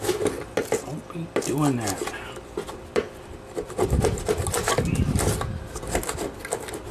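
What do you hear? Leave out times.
Hand scraper scraping the remains of an old decal off a 15 HP Johnson outboard's engine cover, in many short rasping strokes with scattered clicks.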